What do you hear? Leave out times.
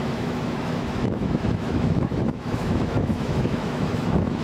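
Wind buffeting an outdoor microphone, a loud, uneven low rumble that fluctuates without a break, over a steady background rumble.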